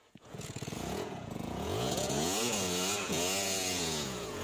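Dirt bike engine running up about half a second in and being revved up and down several times, under load as the rider works the bike out of a muddy rut.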